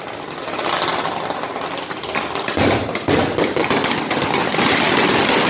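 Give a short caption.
Fireworks display.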